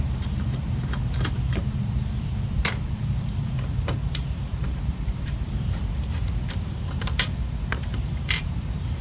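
Light, scattered clicks and ticks of a 3D-printed plastic bumper strip being handled and fitted into a car's front bumper, with one sharper click near the end. A steady high-pitched insect drone runs underneath.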